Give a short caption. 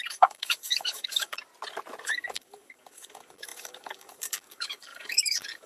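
Handling noise of small plywood kit pieces: irregular clicks, scrapes and short squeaks as the parts are picked up, rubbed and pressed together onto the lantern.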